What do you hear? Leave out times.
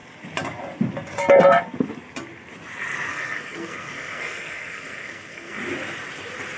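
Metal clatter of a steel kadai and its lid.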